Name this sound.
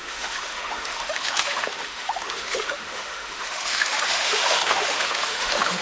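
sea waves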